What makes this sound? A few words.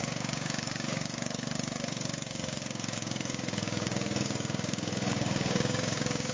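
lawn mower engine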